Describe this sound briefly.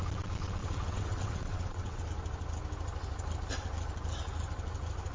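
Aeronca Champion's 90 hp Continental four-cylinder engine and propeller running steadily at taxi power, heard from inside the small fabric-covered cabin as a constant low drone.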